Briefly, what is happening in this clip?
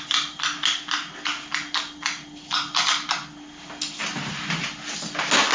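Inline lamp foot switch clicked over and over by hand.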